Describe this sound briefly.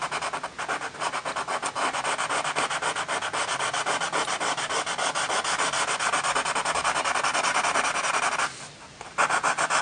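White colored pencil scratching on tan card in quick, dense strokes, drawing a highlight line along the edge of a face.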